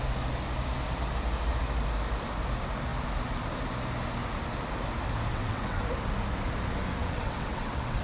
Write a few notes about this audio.
Cars driving round the roundabout.